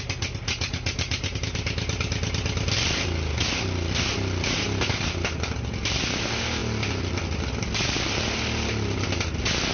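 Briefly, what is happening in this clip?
A lawn tractor's 25-horsepower Kohler engine running after starting on choke and gas.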